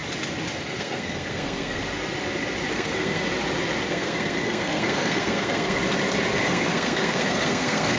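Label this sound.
miniature train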